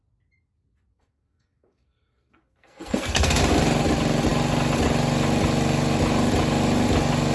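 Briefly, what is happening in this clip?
Petrol engine of a walk-behind tractor starting on starting fluid: a brief burst.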